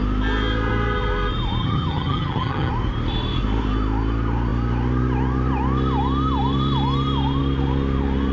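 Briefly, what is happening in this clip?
Kawasaki Z900's inline-four engine running under way.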